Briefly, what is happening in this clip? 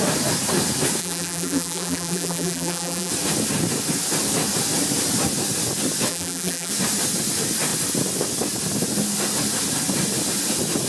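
A steam locomotive hauling a train at speed, a steady hiss and rush of steam and exhaust mixed with the carriage wheels running on the rails. It is heard from an open carriage window.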